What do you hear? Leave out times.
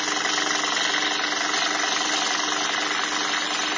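Scroll saw running steadily, its reciprocating blade cutting a curve through 10 mm birch plywood.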